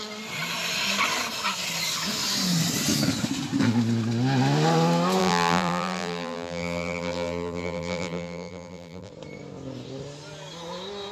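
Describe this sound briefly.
R5 rally cars passing flat out one after another, their 1.6-litre turbocharged four-cylinder engines revving hard. The pitch climbs through each gear and drops sharply at every shift and lift-off, and the sound swells and fades several times as cars go by.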